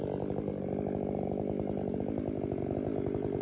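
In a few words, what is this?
chainsaw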